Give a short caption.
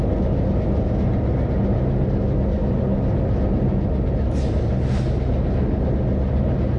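A train rolling steadily across an iron truss bridge: its engine makes a continuous low drone, mixed with the rumble of the wheels on the track.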